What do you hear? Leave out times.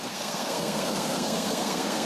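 Surf breaking on the beach: a steady rushing wash that swells with each breaking wave.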